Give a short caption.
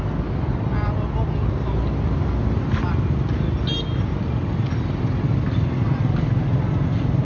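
Roadside traffic noise with a crowd's chatter.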